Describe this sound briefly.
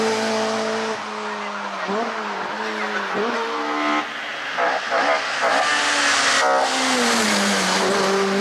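Opel Kadett C 16V hillclimb car's engine at full throttle, its pitch climbing through each gear and dropping at the shifts and on lifting for bends, with quick throttle blips on downshifts.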